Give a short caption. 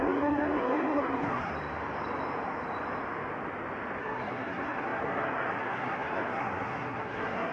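Street traffic noise.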